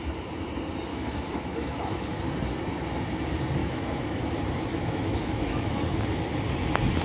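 Class 143 Pacer diesel multiple unit running into the platform, its engine and wheel noise growing steadily louder as it nears, with a thin high squeal from the wheels coming and going.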